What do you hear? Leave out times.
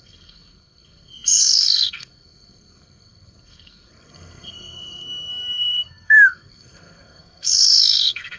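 Caged ioras calling.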